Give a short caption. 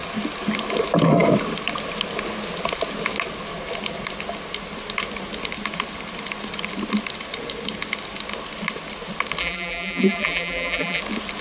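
Underwater ambience picked up by the diver's camera along a rocky reef: a steady low hiss scattered with many small sharp clicks and crackles, and four louder muffled bumps from the diver's own movement.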